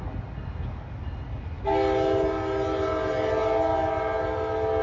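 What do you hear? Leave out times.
Amtrak diesel locomotive's multi-chime air horn.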